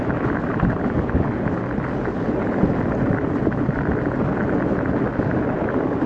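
Fat bike on studded tyres rolling over glare ice: a steady rolling rumble with dense fine clicking from the studs on the ice.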